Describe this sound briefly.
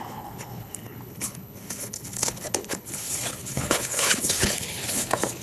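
The small paperboard retail box of an Echo Dot being slit along its tear strip with scissors and pulled open by hand.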